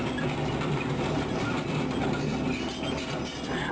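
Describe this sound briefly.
Crawler excavator's diesel engine running steadily as it digs with its bucket, with intermittent clatter from the bucket working soil and stones.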